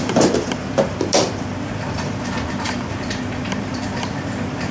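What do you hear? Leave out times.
Cat paws thudding and claws tapping on a wooden floor as a cat scampers and pounces after a laser dot.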